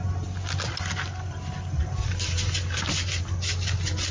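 Rustling and scattered light clicks, more frequent in the second half, over a steady low hum.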